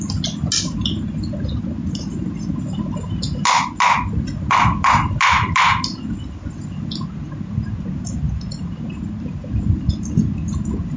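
A quick run of six sharp percussive hits, about a third of a second apart, over a steady low hum with scattered faint small clicks.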